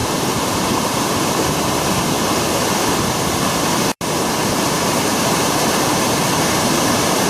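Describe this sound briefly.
A waterfall and the cascading mountain stream below it, water rushing steadily over rocks.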